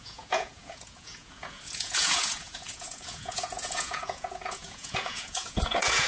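A robot vacuum's plastic dust bin being emptied into a trash can, debris rustling and rattling out, then two sharp knocks about six seconds in, the loudest sounds, with a few lighter clicks of the plastic bin being handled.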